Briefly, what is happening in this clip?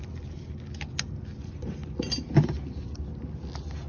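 Small clicks and clinks of gloved hands working retaining clips to free a brake hose and wire from their brackets behind a car's rear wheel.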